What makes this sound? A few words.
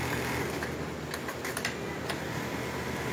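sewing machine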